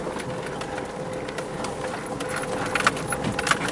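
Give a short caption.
Lada Niva driving slowly over a rough dirt track, heard from inside the cabin.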